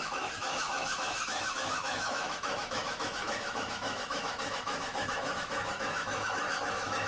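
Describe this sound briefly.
A hand tool rasping back and forth against a small metal part in quick strokes.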